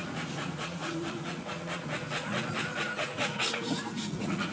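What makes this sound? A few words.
dog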